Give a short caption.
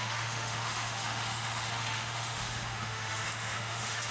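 Diesel engine of a small crawler bulldozer running steadily.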